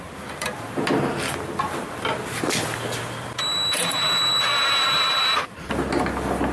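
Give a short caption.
Cordless drill twisting steel wire into a new stove wick.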